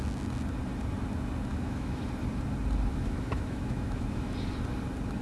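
Cabin sound of a Tesla Model 3 reversing slowly into a parking space under Autopark: a low, steady rumble and hum, with a faint click about three seconds in.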